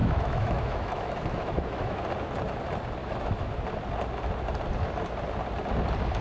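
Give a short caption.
Steady rain falling.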